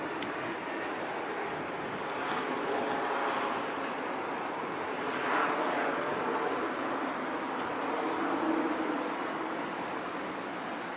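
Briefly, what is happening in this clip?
Street traffic noise.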